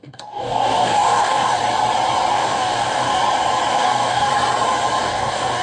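Handheld hair dryer switched on about half a second in, then running steadily as it dries a freshly bathed Shih Tzu's wet coat.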